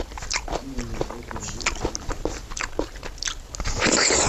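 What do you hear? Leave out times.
Close-miked mouth sounds of a person eating milky rice pudding with the fingers: wet chewing, lip smacks and small clicks throughout.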